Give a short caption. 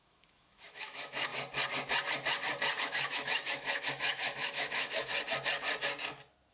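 A short metal tube ferrule rubbed back and forth on sandpaper in quick scraping strokes, in two spells with pauses and a few light clicks between.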